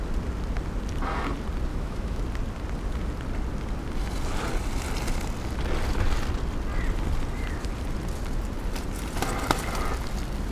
fallen tree, Piramida, Slovenia - creaking tree, umbrella